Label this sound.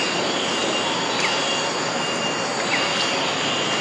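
outdoor ambience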